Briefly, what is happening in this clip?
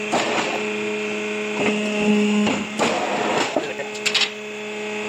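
Steady electric machine hum in a sheet-metal workshop, one even tone with overtones.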